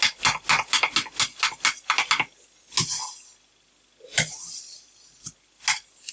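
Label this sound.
stirring stick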